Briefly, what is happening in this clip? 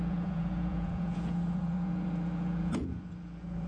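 John Deere 120 excavator's diesel engine running at a steady speed while the machine travels.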